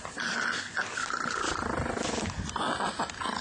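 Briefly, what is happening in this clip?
Chihuahua and German shepherd puppies play-fighting, growling in a series of short bursts.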